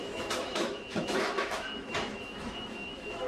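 Fast-food restaurant counter ambience: background voices and kitchen clatter under a steady high-pitched tone. A few sharp knocks and clanks come about a half to one and a half seconds in.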